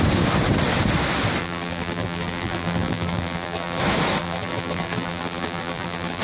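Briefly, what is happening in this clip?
Severe squall-line windstorm, 60–70 mph winds driving heavy rain: a steady loud rush of wind and rain.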